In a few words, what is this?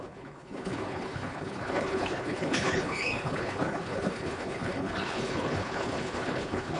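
washing machine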